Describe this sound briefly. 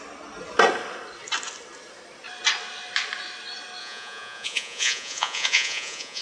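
Kitchen clatter.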